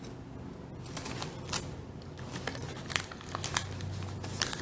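Origami paper being worked by hand as a flap is opened and squash-folded flat, with crisp crinkling and short sharp crackles of creasing, starting about a second in.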